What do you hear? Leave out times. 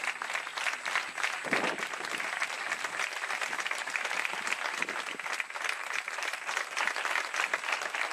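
Audience applauding steadily, a dense patter of many hands clapping through a long ovation, with a few voices calling out in the crowd.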